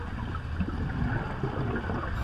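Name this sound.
scuba bubbles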